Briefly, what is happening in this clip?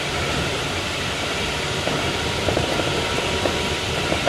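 Keikyu 2100 series electric train with Toyo IGBT VVVF inverter drive running along the line, heard from inside the car: a steady rolling rumble of wheels on rail with a few sharp knocks from rail joints or points.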